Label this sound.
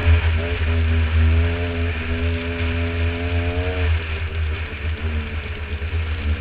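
dirt bike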